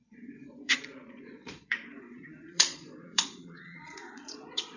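Eggs tapped and cracked against the rim of a stainless steel bowl: about five sharp clicks, roughly a second apart.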